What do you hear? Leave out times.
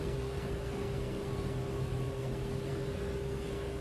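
Steady machine hum with one constant mid-pitched tone over a low drone and a light hiss.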